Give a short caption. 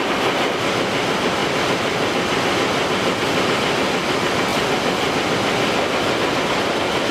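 Towel weaving looms running together in a weaving hall.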